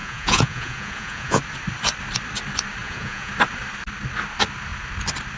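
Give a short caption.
Small 3D-printed plastic piston and connecting-rod parts clicking and tapping as they are handled and fitted together by hand, in irregular single clicks and short clusters over near silence.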